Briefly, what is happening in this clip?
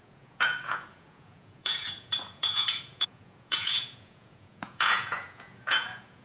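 Metal spoon clinking and scraping against a ceramic plate, scraping off minced carrot.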